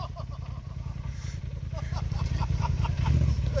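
Side-by-side UTV engine running with a low rumble, its revs and loudness rising near the end as throttle is applied.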